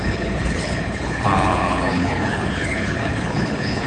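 Steady background hum of an airport terminal heard from behind the window glass, with a faint high whine running through it and a short, distant voice about one and a half seconds in.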